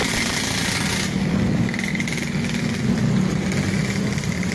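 Motorcycle engines running as a group of bikes rides along, the closest engine a rapid, steady pulsing putter. A high hiss over it drops away about a second in.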